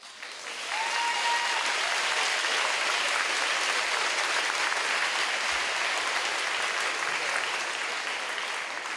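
Audience applauding: the clapping builds over the first second, holds steady, and eases off near the end.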